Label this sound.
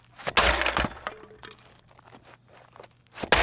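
plastic breaking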